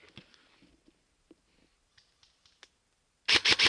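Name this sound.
airsoft gun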